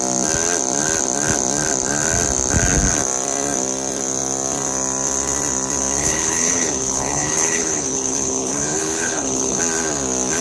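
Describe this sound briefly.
Pneumatic carving hammer driving a steel chisel into marble: a continuous rapid buzz whose pitch keeps rising and falling, over a steady high hiss.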